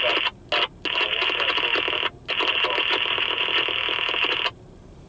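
Railroad radio transmission coming through a scanner's speaker: a narrow, crackly voice with a few short breaks, cutting off shortly before the end.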